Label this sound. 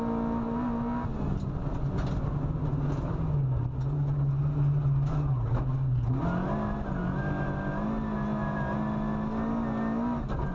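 rally car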